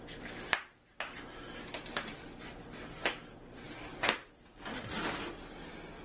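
A package of chicken breasts being opened by hand: a few sharp clicks and crackles of packaging, with a short rustle about four and a half seconds in.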